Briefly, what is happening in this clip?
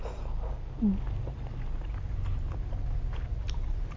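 A person biting and chewing half-cooked shrimp in lime-chili dressing close to the microphone, with irregular wet smacks and clicks of chewing.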